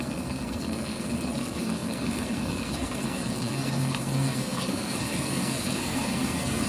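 Curry leaves, mustard seeds, cumin and dried red chillies sizzling in hot oil in an aluminium pressure cooker: a steady frying hiss with a few faint pops, as the tempering fries.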